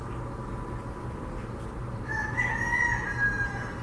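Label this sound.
rooster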